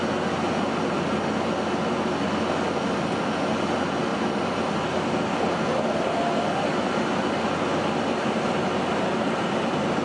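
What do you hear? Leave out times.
Steady cabin noise of a Boeing 757-200 in cruise flight: an even rushing drone of engines and airflow heard inside the cabin, with a few faint steady tones in it.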